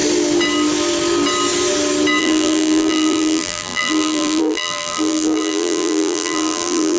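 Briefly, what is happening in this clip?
Canadian National 89, a 2-6-0 steam locomotive, hissing steam and working as it pulls out.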